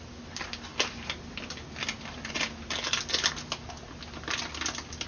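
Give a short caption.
Plastic cling wrap crinkling and crackling as it is pulled from the box, torn off and pressed around a frozen cheesecake, with parchment paper rustling. Scattered crackles and clicks.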